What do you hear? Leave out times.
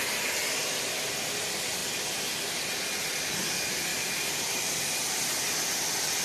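Plastic corrugated hose extrusion line running: a steady mechanical hum and hiss from its motors, with a steady high whine on top.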